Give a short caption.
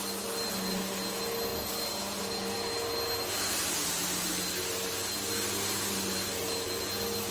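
Helix upright vacuum running on carpet with a steady motor hum and a thin high whine.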